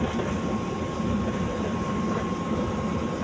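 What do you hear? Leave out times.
A vehicle driving steadily along a paved highway, its road and engine noise running at an even level.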